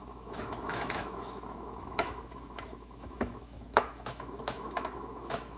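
Scattered light clicks and taps, about a dozen irregularly spaced, from hands handling things at an espresso machine's group head, with a brief rustle near the first second.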